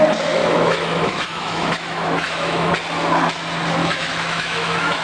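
TAIMES large-format solvent inkjet printer running: a steady hum under irregular knocks and clacks.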